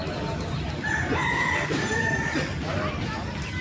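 A rooster crowing: one long crow starting about a second in, over steady outdoor background noise.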